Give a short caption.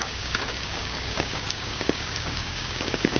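Steady rain: many separate drops tapping at irregular moments over a constant hiss, with a low rumble underneath.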